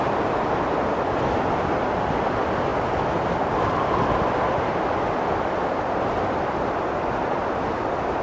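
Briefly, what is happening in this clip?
Strong mountain wind buffeting the microphone.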